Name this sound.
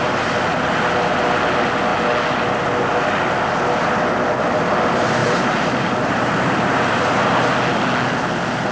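helicopter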